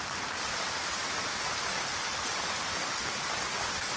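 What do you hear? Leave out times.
Steady rain falling on forest foliage and a wet dirt track: an even hiss, with a few sharper drop ticks here and there.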